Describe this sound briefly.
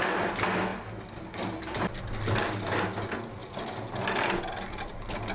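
A heavy steel cauldron stove on small casters rattling and clanking as it is rolled over concrete and brick paving.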